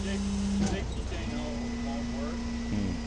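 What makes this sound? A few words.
vehicle engine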